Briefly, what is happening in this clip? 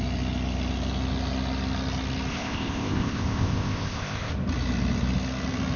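The diesel engines of a Mahindra 585 and a Farmtrac 45 tractor running hard under full load as the two pull against each other in a tug-of-war, steady and loud throughout.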